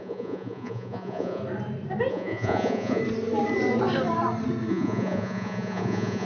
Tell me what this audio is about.
Soundscapes > Urban
Restaurant ambient sound with the coffee machine
people, food, soundscape